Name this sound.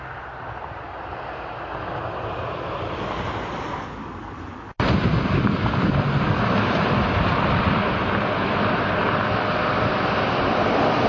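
wind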